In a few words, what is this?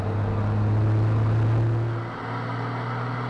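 truck engine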